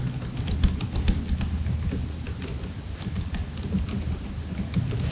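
Typing on a laptop keyboard: faint, irregular key clicks as a short sentence is typed.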